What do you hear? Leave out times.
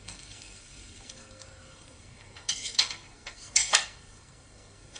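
A sandwich sizzling steadily in a flat griddle pan, with scattered taps and scrapes of a plastic slotted spatula pressing and turning it against the pan.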